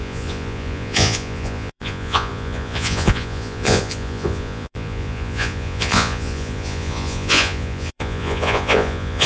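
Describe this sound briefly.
Irregular sharp taps and thuds as fidget toys (pop-it poppets, a squishy stress ball) are set down and moved by hand on a paper-covered table, over a faint low hum.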